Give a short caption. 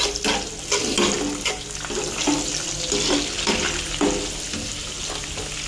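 Chopped garlic, bay leaves and whole spices sizzling in hot oil in a pan, stirred with a spatula.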